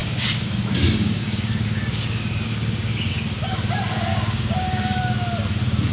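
Chickens calling a few times, with the loudest call near the end, over a steady low engine drone in the background.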